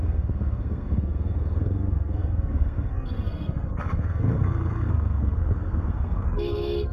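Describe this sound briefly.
Single-cylinder engine of a Bajaj Pulsar rebuilt to 220 cc and fitted with an SC Project aftermarket exhaust, running at low revs in slow traffic with a steady low rumble.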